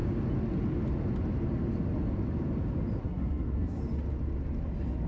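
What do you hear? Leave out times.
Airliner cabin noise while the aircraft rolls along the runway: a steady, low rumble of engines and rolling wheels.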